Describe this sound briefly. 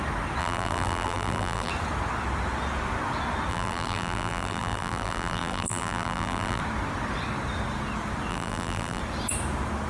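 Songbirds calling at a backyard feeder.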